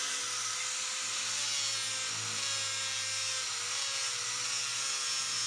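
Angle grinder running steadily against a stainless steel motorcycle muffler, grinding and polishing the welded joint, with a steady whine and a hiss of abrasion. It cuts in abruptly just after the start.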